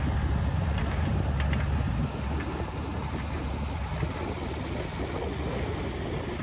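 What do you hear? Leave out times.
International 885XL tractor's diesel engine running steadily as it pulls an International 445 small-bale baler through the hay.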